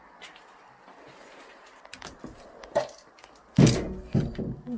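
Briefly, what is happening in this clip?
Footsteps and handling noises of a person moving through a debris-strewn abandoned building.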